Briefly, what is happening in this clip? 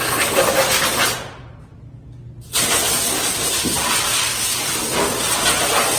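Compressed-air blow gun blowing sanding dust off a car frame.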